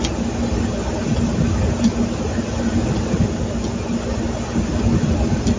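Steady rumble and hum inside a truck cab with the engine idling and the heater fan blowing, mixed with rain pouring on the roof and windshield and occasional light ticks.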